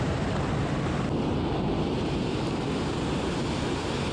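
Steady rush of river water pouring over a low spillway dam and churning below it. Its hiss dulls slightly about a second in.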